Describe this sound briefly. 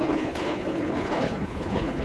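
Toyo Rapid Railway 2000 series electric train running at speed, heard from inside the cab.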